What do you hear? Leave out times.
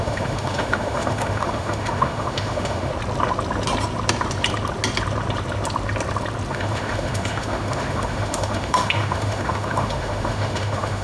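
Goat stew being ladled from a pot into a bowl with a metal ladle: thick sauce pouring and a few sharp clinks of the ladle against the dishes.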